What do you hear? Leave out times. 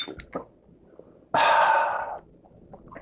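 Close chewing and crunching of tortilla chips dipped in chili, with scattered crisp bites.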